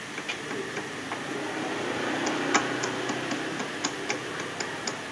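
Light metallic ticking from a hand tool being worked on a part inside a Yamaha Mio J scooter's engine case: a few scattered ticks, then an even run of about four a second through the second half, the loudest near the middle.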